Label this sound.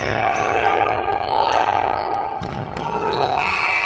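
buzzer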